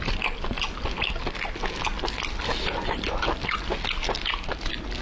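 Close-miked wet chewing and lip-smacking on rubbery cooked octopus, a quick, irregular run of mouth clicks several times a second. The octopus is tough, too tough to chew through.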